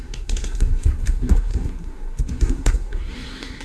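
Computer keyboard being typed on: a run of irregular keystroke clicks as numbers are entered into fields.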